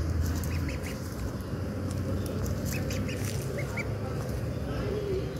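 White duckling peeping: short, high-pitched peeps in small bursts of two or three, repeated a few times.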